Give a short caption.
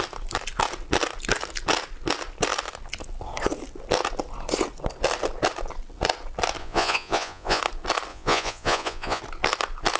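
Chewing a mouthful of passion fruit seeds mixed with yogurt and red dragon fruit: a dense, continuous run of small crunches and crackles.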